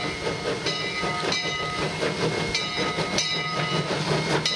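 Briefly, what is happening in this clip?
Sumpter Valley Railway 2-8-2 steam locomotive No. 19 working past at close range.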